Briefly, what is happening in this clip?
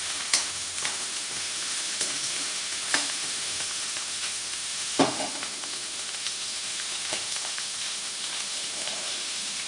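Raw chicken pieces going into hot oil and onions in a metal kadai.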